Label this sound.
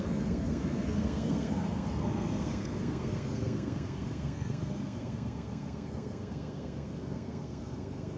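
vehicle engine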